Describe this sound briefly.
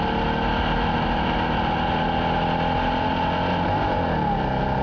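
Formula Vee race car's air-cooled Volkswagen flat-four engine running hard at high revs, its pitch climbing slowly.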